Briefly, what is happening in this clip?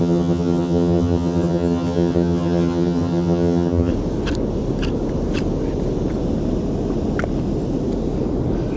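Steady, loud low rushing roar of river water pouring over a dam spillway.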